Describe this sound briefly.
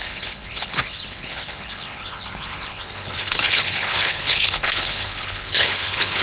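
Leaves and twigs rustling and crackling as vegetation is handled.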